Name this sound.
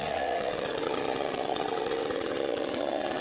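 chainsaw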